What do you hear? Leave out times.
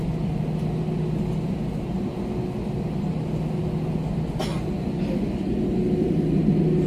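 Steady low cabin drone of a jet airliner waiting on the ground with its engines at idle, heard from inside the passenger cabin, a low hum with a couple of held tones. A few faint clicks.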